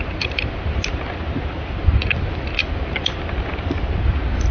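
Sharp, scattered metallic clicks of a single-action Richards-Mason conversion revolver being loaded by hand: the cylinder clicking round past its stop through the open loading gate, and brass cartridges sliding into the chambers, about eight to ten clicks in all.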